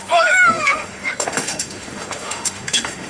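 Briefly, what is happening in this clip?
Voices calling out, with scattered sharp metal clinks and knocks of hand tools and steel parts as a Ferguson 20 tractor is being assembled.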